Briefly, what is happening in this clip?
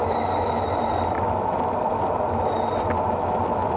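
Steady rushing of wind and road noise on a camera riding along with a road bike at speed, even in level throughout.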